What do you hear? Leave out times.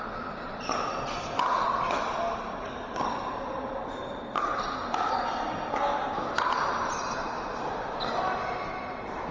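Pickleball paddles striking the hollow plastic ball.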